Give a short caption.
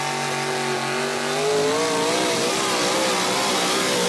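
Dodge pickup's Hemi V8 at full throttle under heavy load, pulling a weight-transfer sled.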